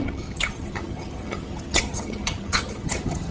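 A person chewing a mouthful of food close to the microphone, with wet mouth clicks and smacks that come thicker in the second half.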